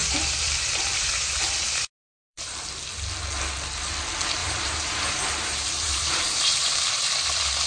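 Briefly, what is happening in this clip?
Turmeric-coated boal fish pieces sizzling as they fry in hot oil in a kadai, moved about now and then with a wooden spatula.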